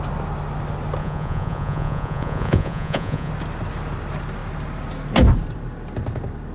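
Land Rover Discovery 4's 3.0 SDV6 turbo-diesel V6 idling, a low steady hum heard from inside the cabin. A couple of light clicks come near the middle and one loud thump about five seconds in.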